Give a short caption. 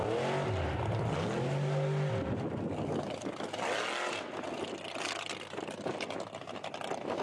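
Mega truck engines revving hard and easing off, over and over. The pitch rises and falls with the throttle.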